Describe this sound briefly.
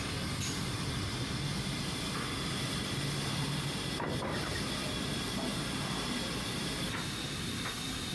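GWR 2800 Class 2-8-0 steam locomotive moving slowly past.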